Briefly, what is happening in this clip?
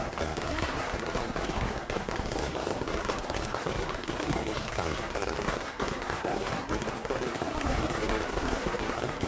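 Long strings of firecrackers going off in an unbroken, rapid crackle of small bangs.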